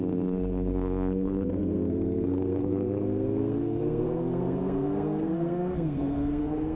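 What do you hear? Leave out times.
Kawasaki Z800 inline-four motorcycle engine running under way, heard from the rider's seat.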